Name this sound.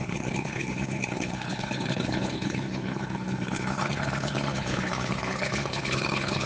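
outboard motor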